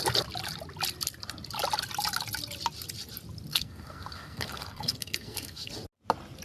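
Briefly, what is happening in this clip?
Water pouring, trickling and splashing as sesame seeds are washed: the wash water is poured from a plastic basin through a wire mesh strainer into a metal pot, and the wet seeds are stirred by hand. The sound breaks off abruptly a few times.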